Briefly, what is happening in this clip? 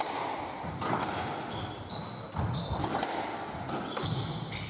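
Squash rally.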